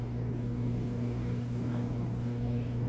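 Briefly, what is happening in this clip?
Steady low electrical hum from the boiler-room equipment, with a few faint ticks.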